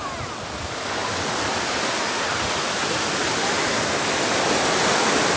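Sea surf on a sandy beach: the rush of a breaking wave washing up the shore, building over a few seconds to its loudest just before the end.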